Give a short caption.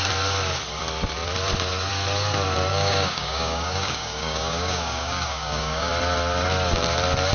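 Backpack brush cutter's small petrol engine running at high revs while its nylon trimmer line cuts grass.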